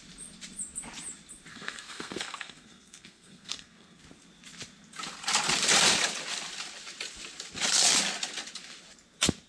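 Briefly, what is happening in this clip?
Dry dead branches being pulled from the undergrowth and dragged over dry fallen leaves, with rustling crashes and sharp cracks of snapping wood.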